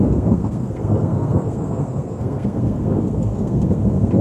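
Rolling thunder rumbling steadily, swelling just after the start and again near the end.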